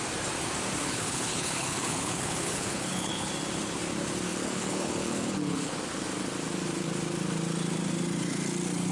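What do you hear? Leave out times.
Jet engines of a Garuda Indonesia Boeing 737 climbing away after takeoff.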